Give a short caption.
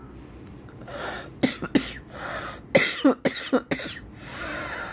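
A person coughing in a string of about a dozen short coughs in two fits, wheezing, with a drawn-out wheezy breath between the fits.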